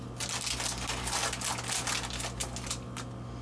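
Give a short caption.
Scattered light clicks, taps and rustling of makeup brushes and their packaging being handled, over a steady low hum.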